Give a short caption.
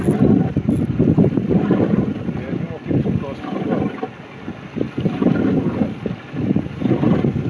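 Wind buffeting the microphone on a small open fishing boat, in uneven gusts, with indistinct voices.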